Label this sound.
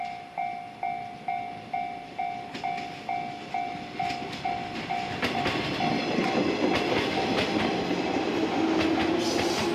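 train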